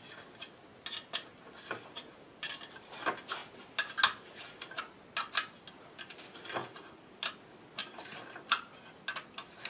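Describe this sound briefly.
Irregular small metallic clicks and scrapes of a coin turning screws in an aluminium laptop stand, used in place of a screwdriver to tighten the parts together.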